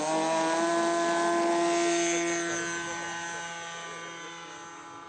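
Radio-controlled aerobatic model airplane's engine and propeller at full throttle on its take-off run and steep climb-out: a loud, steady high-pitched drone that fades over the last few seconds as the plane climbs away.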